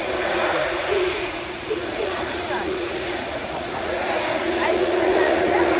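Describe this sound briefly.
Boeing 787-8 Dreamliner's jet engines in reverse thrust during the landing rollout.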